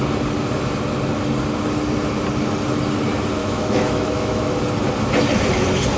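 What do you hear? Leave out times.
Komatsu PC200 excavator's diesel engine running steadily under load as it works a bucket of demolition debris.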